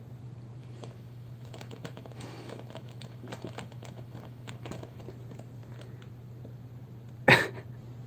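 Plastic chips bag crinkling and rustling in many short crackles as a long-haired pet rummages with its head inside it. One much louder sharp sound comes near the end.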